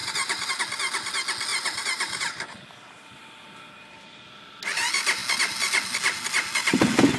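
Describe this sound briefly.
2001 Honda TRX400EX's single-cylinder four-stroke engine, breathing through a Pro Circuit T4 slip-on exhaust, being cranked cold on choke: two long spells of cranking.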